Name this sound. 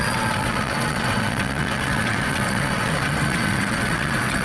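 model train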